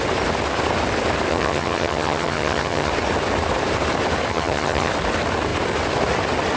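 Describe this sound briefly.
Heavy rain falling steadily on banana leaves and plants, a dense, even patter of drops.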